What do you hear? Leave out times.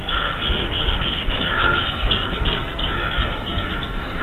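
Mountain bike rolling along an asphalt road: a steady low rumble of wind and tyre noise, with faint, repeated high chirps over it.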